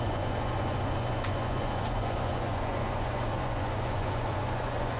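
Steady flight-deck noise of an Avro RJ100 climbing: airflow and its four Honeywell LF507 turbofans as an even rush, under a steady low hum. A single sharp click sounds about one and a half seconds in.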